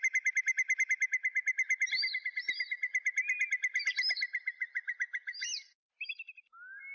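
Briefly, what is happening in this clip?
Recorded lure call of the gajahan, a curlew.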